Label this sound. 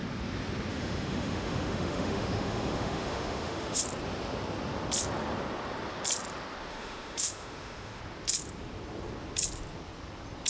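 waves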